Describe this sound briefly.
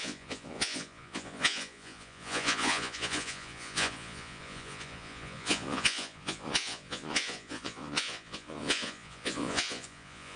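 Sharp, irregular clicks of a spring-loaded automatic centre punch marking sheet metal.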